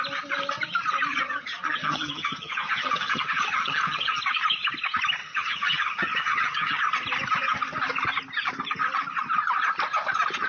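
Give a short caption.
A large flock of broiler chickens calling continuously: a dense chatter of many overlapping short clucks.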